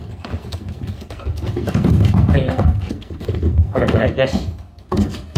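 A person's voice speaking briefly, over a run of light taps and clicks.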